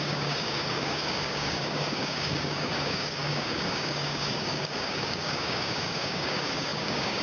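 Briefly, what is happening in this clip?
Steady rush of wind on the microphone and moving water, with a low steady hum underneath.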